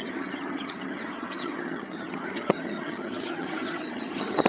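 Outdoor ambience of small birds chirping over and over, busier in the second half, over a steady high-pitched hiss, with a few faint clicks.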